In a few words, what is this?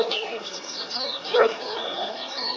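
goat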